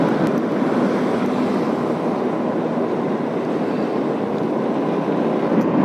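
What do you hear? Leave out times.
Motorcycle on the move.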